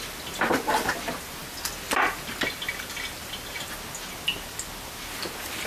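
Water trickling and dripping from the shell spout of a small ceramic cat drinking fountain, pushed by its low-voltage pump. A few light clicks and knocks come from a power cable and battery pack being handled, the loudest about two seconds in.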